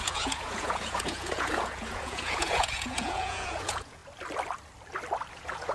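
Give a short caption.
Shallow water lapping and splashing against rock, with a low wind rumble on the microphone.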